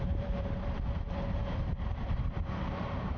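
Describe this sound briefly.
Passenger train rolling past on the rails, a steady mid-pitched whine running through most of it over a heavy low rumble.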